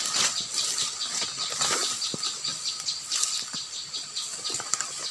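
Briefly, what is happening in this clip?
Footsteps brushing and crunching through leafy undergrowth, with a parent prenjak's rapid 'chek-chek-chek' chatter going on behind.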